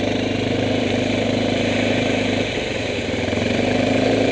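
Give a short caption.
Kymco MXU 500 quad bike's single-cylinder engine running under way.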